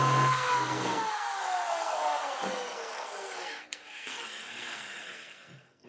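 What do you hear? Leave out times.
Handheld DeWalt electric drill running at speed while drilling into the particle-board drawer front.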